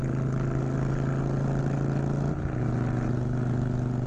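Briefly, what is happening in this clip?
Motorcycle engine running steadily at road speed, heard from the rider's own bike with wind and road rush. The engine note dips and picks up again a few times as the throttle is eased and opened.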